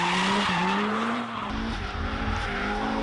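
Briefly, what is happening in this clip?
A car engine revving up and down over tyres squealing and skidding in a drift.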